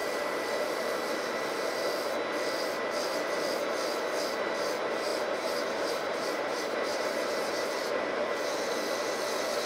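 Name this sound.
dust extractor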